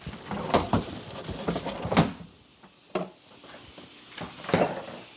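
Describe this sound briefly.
Refrigerator door pulled open, items set down inside with a series of knocks and clunks, and the door swung shut.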